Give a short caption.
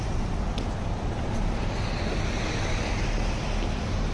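City road traffic: cars and buses passing steadily, a continuous rumble of engines and tyres.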